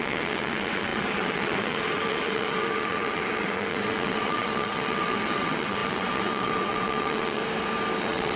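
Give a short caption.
Airbus A321neo's jet engines running at taxi power: a steady whine and rush.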